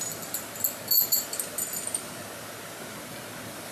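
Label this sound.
rings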